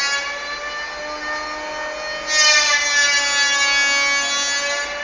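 Electric swing gate opening, giving a continuous whining squeal of its moving metal parts. The squeal gets louder and shriller about two and a half seconds in.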